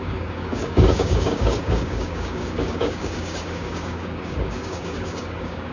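Paintbrush strokes on canvas: a run of short, rough scrubbing strokes, busiest and loudest between about a half and one and a half seconds in, over a faint steady hum.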